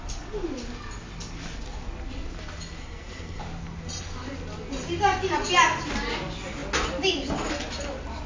sounds in a narrow Dalmatian street - everyday life
childrens' voices, sounds coming from an open window
Croatia, August 1996